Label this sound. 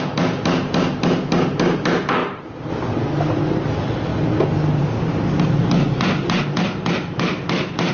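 hammer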